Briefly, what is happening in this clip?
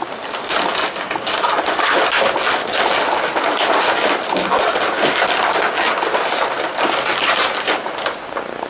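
Brown paper parcel wrapping and a clear plastic packing sleeve being torn and handled: an uneven run of crinkling, crackling rustles.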